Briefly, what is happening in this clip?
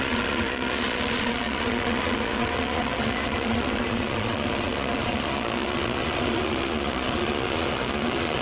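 Loram rail grinder train rolling past, its diesel power units running with a steady drone under the rumble of wheels on rail.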